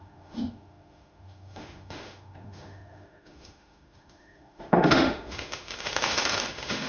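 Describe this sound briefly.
Light clicks of small parts being lifted off the metal pins of a piano key frame.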